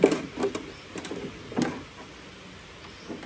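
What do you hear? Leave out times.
Audio cables handled and plugged into a Yamaha MG16XU mixing console in a wooden case: irregular clicks and knocks of plugs going into sockets and cables bumping the case, about a dozen scattered through.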